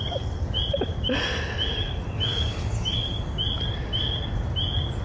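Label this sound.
bird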